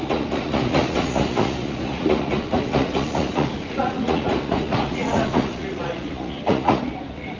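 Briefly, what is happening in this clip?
Kintetsu 5800 series electric train pulling out of the station.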